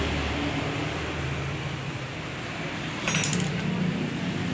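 Steady workshop background noise with a low hum, and a brief metallic clinking about three seconds in.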